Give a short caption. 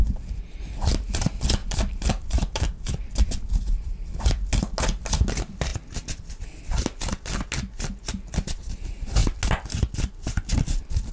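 Deck of tarot cards being shuffled by hand.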